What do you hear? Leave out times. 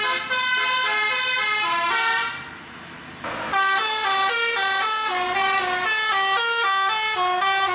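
Tour bus's Basuri 'telolet' multi-tone horn with roof-mounted trumpets, playing a fast tune of short stepped notes.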